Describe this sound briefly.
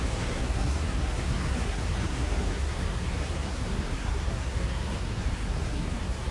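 Water rushing over a large waterfall: a steady, dense noise with a deep low rumble underneath.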